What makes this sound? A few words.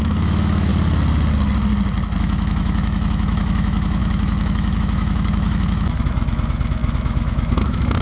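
motorcycle engine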